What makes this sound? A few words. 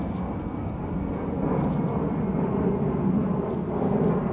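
vehicle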